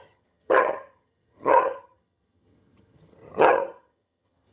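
Dog play barks: three single, separate barks, the first two about a second apart and the third about two seconds later.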